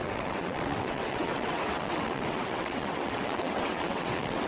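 A shallow, rocky river running fast over stones in a riffle, a steady rushing of water heard close up.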